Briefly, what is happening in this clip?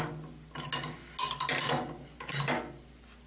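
Metal clinks and rattles of a wrench and spindle parts as a sanding drum is fitted and its nut tightened on a spindle sander's spindle, irregular and in short spells with pauses between.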